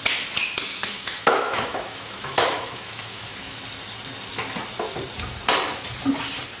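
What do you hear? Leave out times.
Beans frying in a pan with a steady sizzle, stirred with a utensil that scrapes and knocks against the pan now and then.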